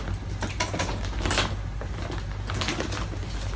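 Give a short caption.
Plastic bags and clothing rustling and crinkling as garments are handled and packed into a large plastic storage bag, in irregular short rustles over a low steady hum.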